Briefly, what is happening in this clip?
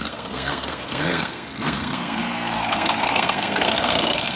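Two-stroke Yamaha YZ125 dirt bike engine revving up and down as it is ridden.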